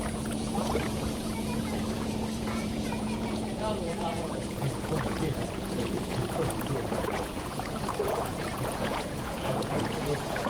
鯉魚潭, Shoufeng Township - In the lake shore
Very Hot weather, Yacht, Lake voice, Tourists
Zoom H2n MS+XY
Shoufeng Township, Hualien County, Taiwan, 28 August, 10:50